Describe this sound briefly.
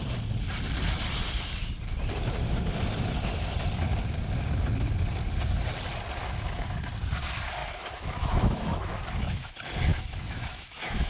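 RVL8 Blunt XL skiboards carving on groomed snow.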